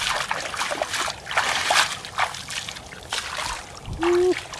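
Footsteps wading through shallow water and soft mud: irregular sloshing and splashing steps.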